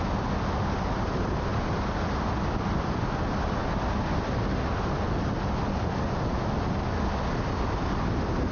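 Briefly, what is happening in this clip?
Motorcycle cruising at a steady highway speed: a constant rush of wind on the microphone over a low, even engine hum.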